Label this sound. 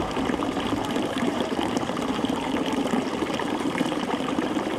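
water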